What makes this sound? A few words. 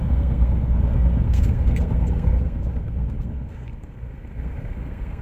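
engine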